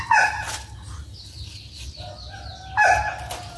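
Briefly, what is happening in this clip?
A dog barking a few times in short separate calls, with small birds chirping faintly in between.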